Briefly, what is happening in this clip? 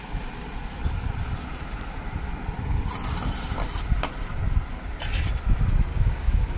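Steady low rumble on the microphone, with a few sharp clicks and brief rustles.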